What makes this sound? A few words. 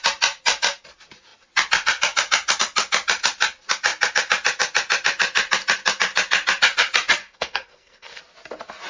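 mallet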